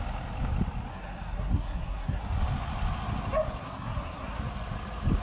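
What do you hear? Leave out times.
Ford Super Duty dually pickup's engine running at low speed as it slowly pulls a fifth-wheel trailer forward over gravel, with crunching from the tyres and a few short, high chirps scattered through.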